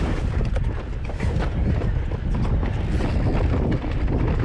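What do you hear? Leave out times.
Mountain bike descending a rough rocky trail: a continuous low rumble with constant clattering knocks as the tyres and bike rattle over the rocks.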